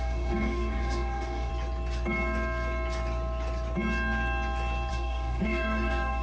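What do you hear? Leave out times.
Howard Miller Sandringham wall clock striking the hour of seven.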